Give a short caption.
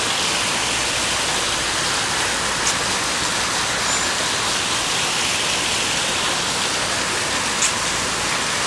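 Steady rush of water flowing in a thin sheet over a black granite memorial fountain table.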